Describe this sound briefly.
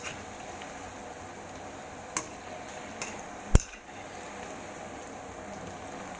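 Vegetable pakoras (bhajiye) deep-frying in hot oil in a kadhai, a steady sizzle.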